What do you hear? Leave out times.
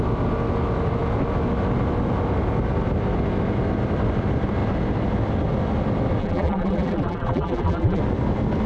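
Honda FourTrax Foreman ATV's single-cylinder engine running steadily at cruising speed on pavement. It carries a constant drone, mixed with wind and tyre rush.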